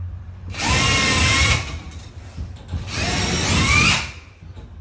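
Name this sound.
drill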